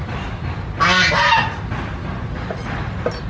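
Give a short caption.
Fowl calling.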